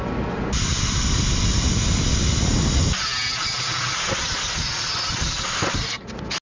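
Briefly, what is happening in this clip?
Plasma cutter at 50 amps cutting through quarter-inch steel plate.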